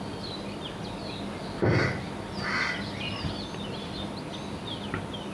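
Bird calls over a faint steady background: one loud call about two seconds in, a softer one just after, and faint short chirps of small birds.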